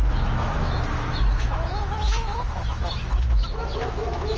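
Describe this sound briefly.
Domestic hens clucking in short, wavering calls as they crowd a compost pile, with a few sharp knocks from a digging fork working the compost.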